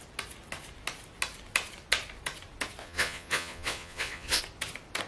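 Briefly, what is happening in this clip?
Deck of tarot cards being shuffled by hand.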